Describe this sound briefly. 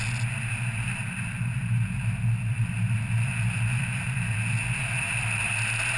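Car engine and wind and road noise while driving a winding mountain road.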